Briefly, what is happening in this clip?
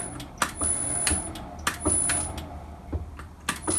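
Drill press power-tapping an M8 thread at low spindle speed on a variable-frequency drive. The motor is started and stopped in short runs with a high whine, and sharp clicks and metallic knocks mark each start and stop.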